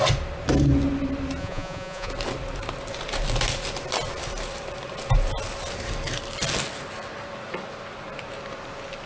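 Cardboard hobby box being handled and opened by hand: a few clicks and taps of cardboard, with a sharper knock about half a second in, then soft scrapes and rustles, over a faint steady hum.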